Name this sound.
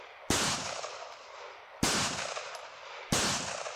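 pistol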